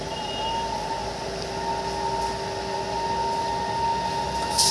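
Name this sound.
electric locomotive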